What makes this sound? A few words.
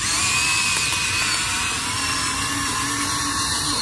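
RC excavator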